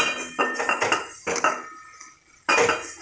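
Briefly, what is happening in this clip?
A metal slotted spoon knocking and scraping against a kadai while fried chhena dumplings are lifted out of the oil.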